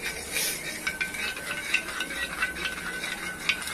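Blue plastic spoon stirring salt into water in a glass bowl, with a quick run of small scrapes and clicks against the glass. The salt is still dissolving and the brine is still cloudy.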